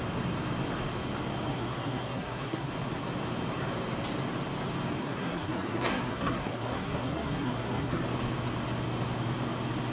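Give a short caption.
Automated bottle-filling and conveyor line running steadily: a continuous machine hum and rattle, with a couple of sharp clicks.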